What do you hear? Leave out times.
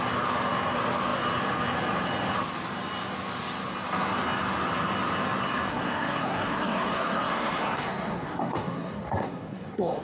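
Electric heat gun running steadily as it blows over wet epoxy resin to loosen it so it flows back across the board.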